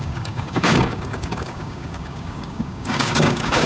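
Loose scrap being tipped from a plastic tote into a metal recycling bin: one loud knock about half a second in, then a few clattering knocks near the end.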